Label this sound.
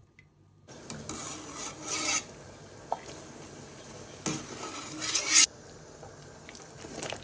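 kitchen utensils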